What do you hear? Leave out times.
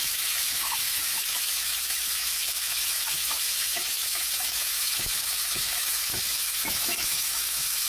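Chicken pieces sizzling in a hot pan while a metal spoon stirs them and scrapes the stuck-on browned bits off the pan bottom. A steady frying hiss runs throughout, with scattered sharp scrapes and clinks of the spoon against the pan.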